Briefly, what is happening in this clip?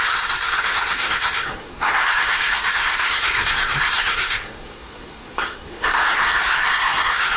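Valve being lapped into its seat in a 1973 Honda CL125 cylinder head: lapping compound grinding between the valve face and the seat as the suction-cup lapping stick is spun back and forth between the palms.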